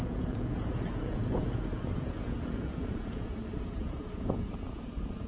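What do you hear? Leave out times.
Cruise boat's engine running with a steady low rumble, with wind buffeting the microphone.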